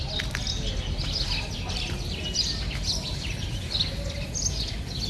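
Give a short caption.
Small birds chirping, many short quick calls one after another, over a steady low rumble.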